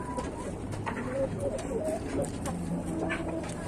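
Chickens in a backyard flock making a few soft, short clucking calls, faint and spaced out, with light clicks in between.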